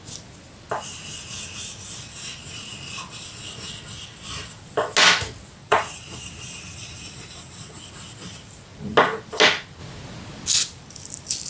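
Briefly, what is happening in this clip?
Oil pastel rubbing and scratching across paper in stretches of short strokes. Scattered sharp clicks and knocks come from the pastel sticks being handled.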